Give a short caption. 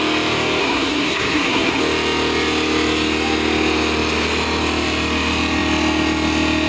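Electric-motor-driven sawdust making machine running steadily as wood is ground into fine sawdust: a continuous mechanical hum and grinding at a constant pitch.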